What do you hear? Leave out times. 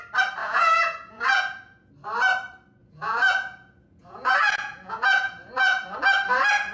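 JT Calls "Short Fuse" goose call, blown by mouth, imitating Canada goose honks and clucks.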